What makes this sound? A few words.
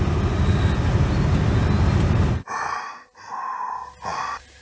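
car engine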